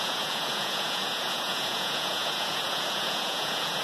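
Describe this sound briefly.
Waterfall falling in two streams down a rock face into a shallow pool: a steady, unbroken rush of water.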